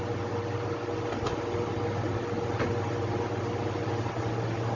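Evaporative room air cooler's fan running with a steady hum and rush of air, with a few light knocks.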